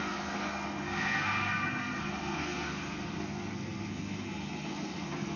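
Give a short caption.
Steel-strip spiral coiling machine running as its powered rollers bend flat strip into a coil. It gives a steady hum with a slow, regular low throb.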